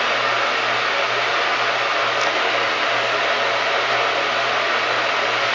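Steady background hiss with a faint low hum, even throughout and with no distinct events.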